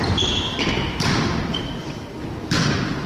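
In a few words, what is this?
volleyball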